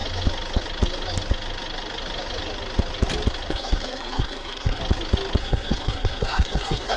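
An engine idling close by, heard as a regular low thudding of about four to five beats a second, with people talking around it.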